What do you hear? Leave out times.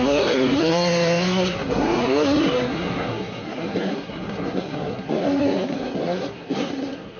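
Dirt bike engine heard close from the bike itself, revving up and dropping back again and again as the rider accelerates, shifts and rolls off, with wind rushing over the microphone.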